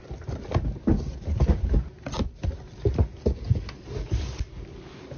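Cardboard box being opened and handled: irregular scrapes, knocks and rustling of the cardboard flaps and the bubble-wrap packing inside.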